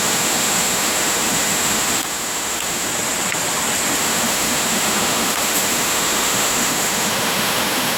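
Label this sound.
forest ambience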